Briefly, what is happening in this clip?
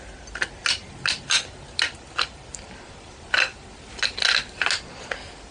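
Metal parts of a chrome snare drum stand clicking and clinking as its threaded tilt joint is twisted loose and the basket arms are folded: about a dozen sharp, uneven clicks, some in quick clusters.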